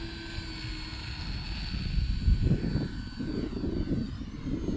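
Electric motor and propeller of an E-flite Turbo Timber Evolution RC plane at takeoff power as it lifts off from grass: a steady whine that climbs briefly at the start and then holds. Wind gusts buffet the microphone underneath.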